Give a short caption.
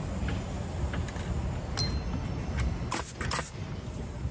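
Nails being driven into a wood wall frame.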